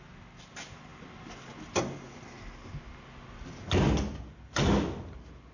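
1964 Ford Thunderbird trunk lid being lowered and shut: a sharp knock about two seconds in, then two loud thuds less than a second apart near the end as the lid closes down onto its seal.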